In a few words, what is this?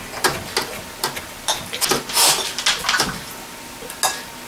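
dehydrator tray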